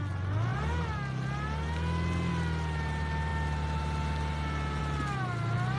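VAZ 21099 four-cylinder petrol engine revving under load as the car pushes through mud. Its pitch rises about half a second in, holds steady, then drops and climbs again near the end.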